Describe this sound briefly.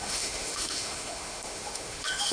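A metal ladle stirring in a steel cooking pot, with several sharp metal-on-metal clinks.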